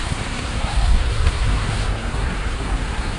paris, hotel de ville, fountain
a large sprinkling fountain ensemble parallel to the rue de rivoli with dense traffic
cityscape international - social ambiences and topographic field recordings